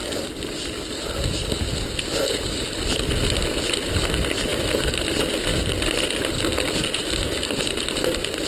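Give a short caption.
Mountain bike riding down a gravel forest road, heard from a rider-mounted action camera: a steady low rumble of wind and tyres on loose stone, with frequent sharp clicks and knocks from stones and the bike rattling.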